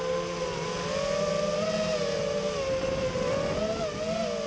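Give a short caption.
Five-inch FPV racing quadcopter's four Emax RS2306 2400kv brushless motors with Dalprop Cyclone props whining, heard from the onboard GoPro. The pitch swells and dips with the throttle.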